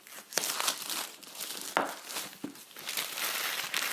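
Thin clear plastic bag crinkling and crumpling as it is pulled off a box and balled up in the hands, with a few sharper cracks among the rustle.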